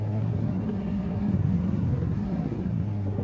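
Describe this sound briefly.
Vehicle engine running steadily while driving slowly over a sandy track, with a low hum and road noise.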